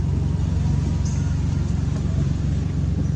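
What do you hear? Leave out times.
Steady low motor hum, like an engine idling, with a few faint short high chirps over it.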